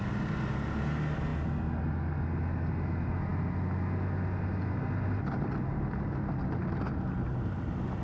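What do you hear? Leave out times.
Ski-Doo snowmobile engine running steadily under throttle while the sled travels over snow.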